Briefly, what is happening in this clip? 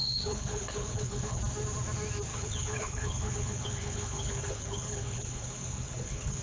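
Woodland evening ambience.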